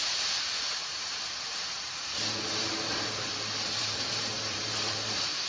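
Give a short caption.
Golden Tiger GT124 blue smoke grenade burning with a steady hiss as it pours out smoke.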